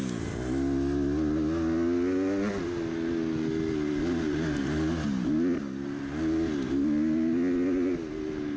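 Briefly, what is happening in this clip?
Honda dirt bike's single-cylinder four-stroke engine being ridden hard, revving up and dropping off again and again as the rider shifts through the gears and rolls off the throttle.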